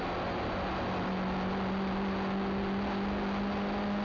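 Suzuki Ignis Sport's 1.5-litre four-cylinder engine running hard at high revs, heard loud from inside the cabin. Its pitch climbs slightly about half a second in, then holds steady.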